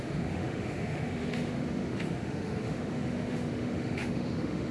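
Footsteps on stone paving at walking pace, one every two-thirds of a second or so, over a steady outdoor background rumble.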